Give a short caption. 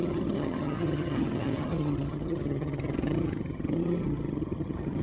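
Dirt bike engine running under constant throttle changes while riding a technical single-track trail.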